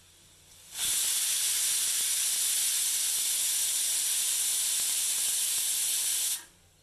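Pressure cooker whistle: steam forces up the weighted valve and jets out in one loud, even hiss lasting about five and a half seconds, starting and cutting off abruptly. It is the sign that the cooker has reached full pressure.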